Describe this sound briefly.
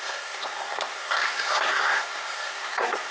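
Birds twittering faintly over a steady outdoor hiss.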